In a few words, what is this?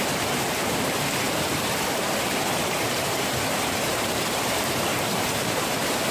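stream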